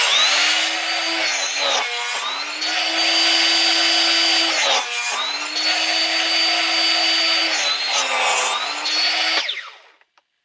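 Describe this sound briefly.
Table saw running and crosscutting sheet-wood parts on a sled.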